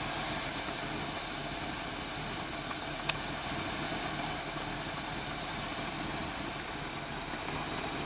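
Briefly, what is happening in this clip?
1973 Rover P6 3500S's 3.5-litre Rover V8 idling steadily.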